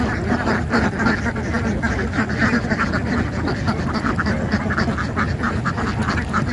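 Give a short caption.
A large flock of domestic Indian Runner ducks quacking without pause, many birds calling over one another in a dense chorus.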